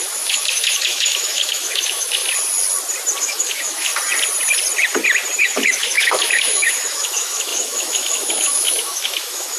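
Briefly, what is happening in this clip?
Summer insects trilling steadily.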